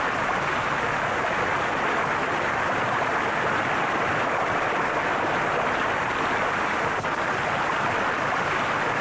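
Steady rain falling, an even hiss that runs on without a break.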